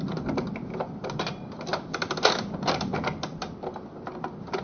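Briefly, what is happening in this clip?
Plastic parts of an Epson L3110 inkjet printer clicking and rattling as they are handled and fitted by hand.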